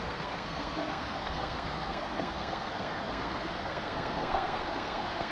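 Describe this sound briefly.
Small creek waterfall: water spilling over stepped rock ledges into a shallow pool, a steady, even rush of falling and splashing water.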